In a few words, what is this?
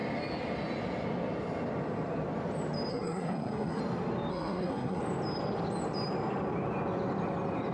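electric train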